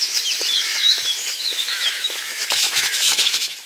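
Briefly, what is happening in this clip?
Birds singing and calling in open country, several short chirping phrases overlapping.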